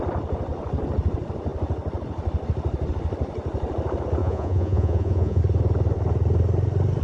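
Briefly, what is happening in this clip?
Motorcycle engine running while riding.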